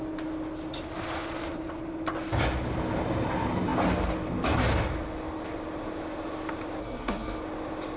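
Kintetsu 1810-series commuter train standing at a station as its pneumatic doors open: a burst of air about two seconds in, then a louder knock and rush as the doors slide open a couple of seconds later. A steady hum from the car's equipment continues underneath.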